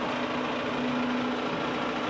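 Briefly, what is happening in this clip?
Mack LR garbage truck engine idling steadily while plastic recycling tubs knock several times against the front-mounted carry can as they are emptied.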